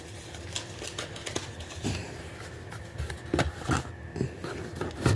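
Small cardboard boxes rustling, scraping and knocking together as a hand rummages in a cardboard shipping box and lifts one out. Scattered short scuffs and clicks, with louder knocks a little past halfway and near the end.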